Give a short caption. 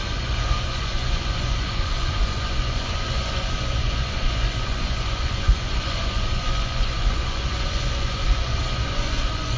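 Steady background rumble and hiss with no distinct events.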